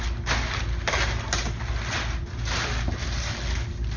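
Thin clear plastic wrap rustling and crinkling in several bursts as it is pulled back and cut off a mattress, over a low steady hum.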